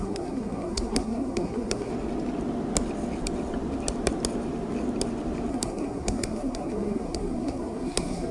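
Stylus pen tapping and clicking on a writing tablet as words are handwritten: short, sharp, irregular clicks a few times a second over a faint steady hum.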